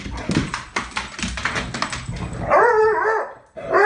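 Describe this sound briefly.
Two dogs play-wrestling, barking and yipping in short bunched bursts.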